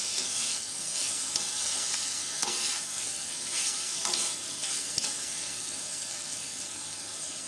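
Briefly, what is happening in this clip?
Diced vegetables and greens sizzling as they fry in an iron kadai, while a metal spatula scrapes and stirs them in repeated strokes.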